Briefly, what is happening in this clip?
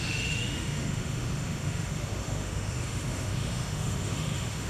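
Outdoor ambience: a steady low rumble under a thin, steady high whine.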